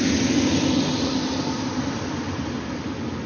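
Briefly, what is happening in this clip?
Tram running on its rails.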